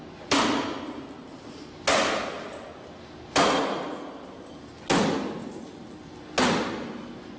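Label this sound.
axe on glass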